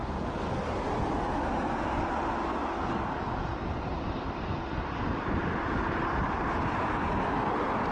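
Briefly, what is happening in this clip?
Jet airliner engines.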